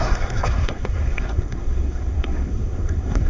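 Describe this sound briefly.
Steady low wind rumble and water noise around a wading angler, with a few light clicks from handling.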